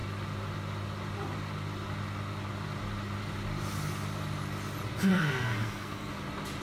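Miele Supertronic front-loading washing machine in its wash cycle: a steady low motor hum as the drum turns the wet laundry. A little past halfway there is a louder swish of water and laundry, and the motor's pitch falls as the drum slows.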